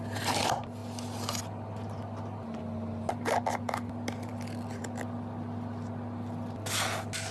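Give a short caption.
Hands preparing food on a wooden cutting board: scattered taps and scrapes.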